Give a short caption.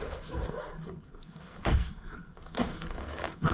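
A few short, sharp knocks and clicks of hard objects being handled.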